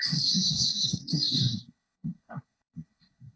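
A bird chirping in quick trills for about two seconds.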